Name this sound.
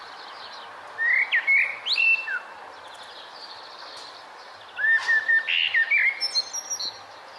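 bird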